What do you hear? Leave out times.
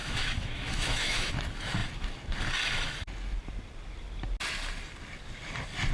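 Skis carving and scraping over packed snow through a series of turns, each turn a swelling and fading hiss.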